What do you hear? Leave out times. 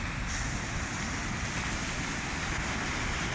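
Small surf breaking and washing up a sandy beach, a steady rushing noise.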